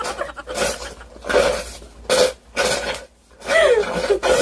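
Frozen slush drink slurped through a plastic straw in several short, raspy sucks. A voice with falling pitch comes in near the end.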